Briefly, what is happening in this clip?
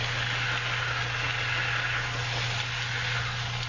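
Chicken pieces frying in a wok, a steady sizzling hiss over a low steady hum.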